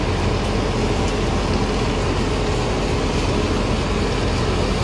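Steady low engine drone with a constant hum under a faint hiss, unchanging throughout.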